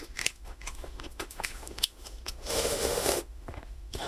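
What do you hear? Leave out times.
Eggshell crackling and cracking as a marinated egg is peeled by hand, in a dense run of small clicks.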